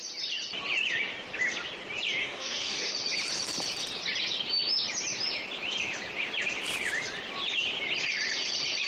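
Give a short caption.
Summer meadow ambience: many small birds chirping and singing continuously, with buzzing insect trills at intervals.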